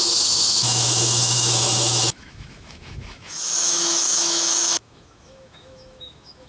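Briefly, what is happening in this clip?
Three or four quick, ringing metal strikes on the cast bronze.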